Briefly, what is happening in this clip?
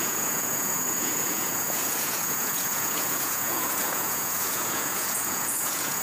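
Steady high-pitched insect chorus.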